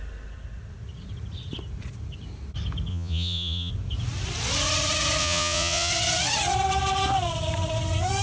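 Micro quadcopter's small electric motors and propellers spinning up about halfway through into a high buzzing whine over a rush of noise as it lifts off. The pitch then steps up and down a few times as the throttle is worked.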